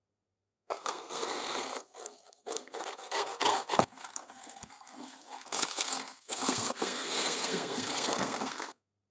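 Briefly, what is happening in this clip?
Cardboard box being opened: packing tape ripped off and cardboard flaps pulled open.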